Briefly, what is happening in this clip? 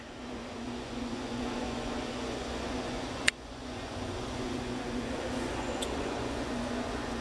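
A steady mechanical hum with a low droning tone, broken by two sharp clicks.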